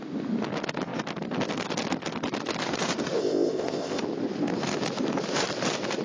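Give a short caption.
Jet blast from a departing Airbus A380's four Rolls-Royce Trent 900 engines at takeoff thrust: loud, steady jet noise, with the blast buffeting the microphone.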